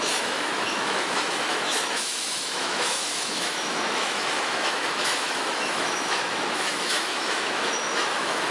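Automatic detergent powder packaging machines running: a loud, steady mechanical din with brief hisses at irregular intervals.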